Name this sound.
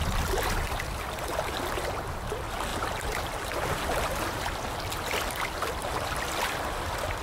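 forge burner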